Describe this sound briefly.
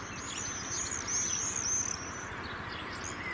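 Small birds chirping and singing over a steady background hum.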